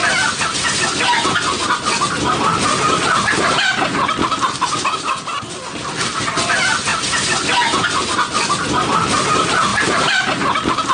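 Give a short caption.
A flock of chickens, roosters and a hen, clucking continuously.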